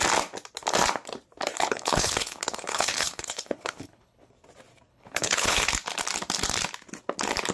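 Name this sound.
plastic bottle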